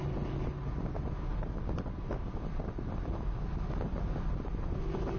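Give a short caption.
Wind buffeting the microphone with steady road and engine noise heard from inside a car cruising at highway speed, a low engine drone showing through now and then.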